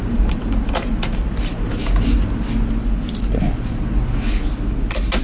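Scattered light clicks and taps of a small precision screwdriver working tiny screws into a laptop cooling fan, a few at a time, over a low steady hum.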